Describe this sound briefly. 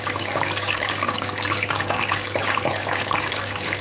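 Steady trickling and bubbling of aquarium water, with a steady hum underneath.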